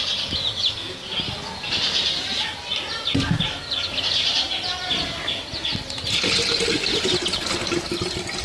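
Coconut water pouring from an opened green coconut into a plastic cup, starting about two-thirds in, with small birds chirping throughout. One sharp knock a little before halfway.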